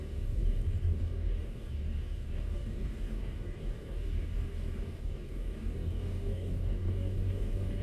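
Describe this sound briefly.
A car driving on a snowy road, its engine and road noise running steadily.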